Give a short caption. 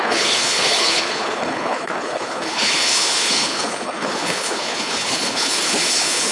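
ICE high-speed train running past on a curve.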